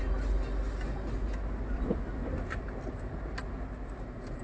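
Scania R440 truck on the move, heard from inside the cab: a steady low diesel engine and road rumble, with a few short light clicks and rattles from the cab as it rides.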